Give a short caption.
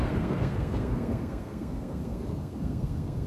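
Muddy floodwater rushing in a swollen river. It starts as a deep, rumbling rush.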